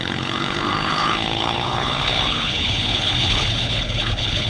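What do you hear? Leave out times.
Motorcycle engines revving up and down as the bikes accelerate out of and slow into the corners of a tight track, heard from onboard with a steady rush of wind and road noise.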